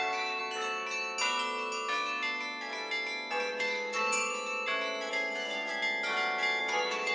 Rue de la Maurienne, Dunkerque, France - Carillon de Dunkerque
Dunkerque (département du Nord)
Carillon - beffroi du Dunkerque
Maître carillonneur : Monsieur Alfred Lesecq
France métropolitaine, France, 27 June